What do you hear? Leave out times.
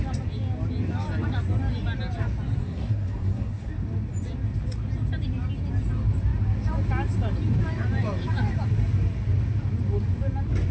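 Steady low rumble of an LHB passenger coach running at high speed, about 130 km/h, heard from inside the coach, with passengers' voices murmuring underneath.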